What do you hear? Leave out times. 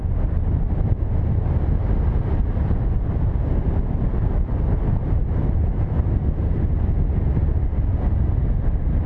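Cruiser motorcycle's engine running steadily at road speed, heard from a camera mounted on the moving bike, with wind rushing over the microphone.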